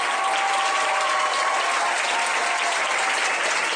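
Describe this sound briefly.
Audience applauding steadily, dense clapping with voices cheering over it.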